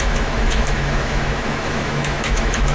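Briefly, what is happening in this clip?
Computer mouse clicking faintly in short irregular runs of sharp clicks while MIDI notes are drawn in, over a low steady hum.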